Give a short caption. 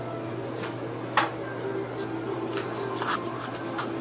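Steady low electrical hum of a quiet room, with scattered small clicks and rubbing.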